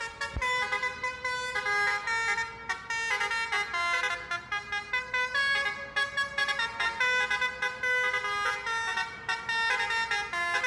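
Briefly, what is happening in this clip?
Many vehicle horns from a blockade of tractors and trucks honking in protest, in short overlapping toots at several different pitches that keep up without a break.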